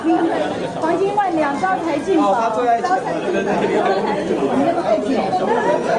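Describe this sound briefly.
Overlapping chatter of several people talking at once in a large room, steady throughout with no single voice standing out.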